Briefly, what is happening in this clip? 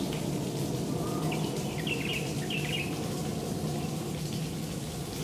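Small birds chirping in short, scattered calls.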